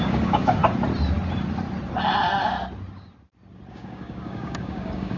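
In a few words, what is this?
train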